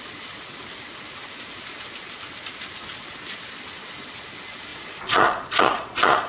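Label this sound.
knife chopping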